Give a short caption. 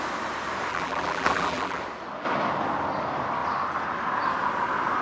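Steady outdoor street ambience, a hiss of distant traffic.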